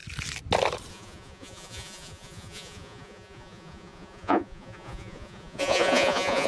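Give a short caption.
Water splashing and being poured into a container, with sharp knocks and clinks.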